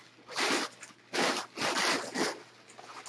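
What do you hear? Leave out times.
Sheets of brown kraft packing paper being crumpled and handled.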